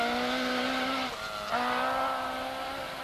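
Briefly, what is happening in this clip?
Rally car engine at high revs as the car comes through a gravel bend.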